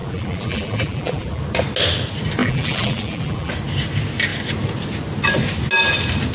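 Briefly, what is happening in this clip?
Metal spoon clinking and scraping against a glass mixing bowl as dumpling filling is scooped out, in scattered sharp knocks at irregular intervals.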